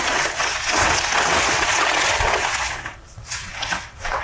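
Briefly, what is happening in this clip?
Newspaper pages being turned and handled.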